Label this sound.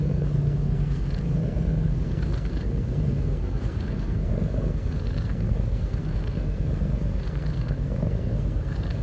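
cat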